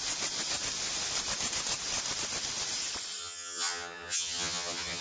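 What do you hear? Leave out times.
Small angle grinder with a flap disc grinding down and dressing the welds on a steel motorcycle exhaust pipe, a steady hissing grind.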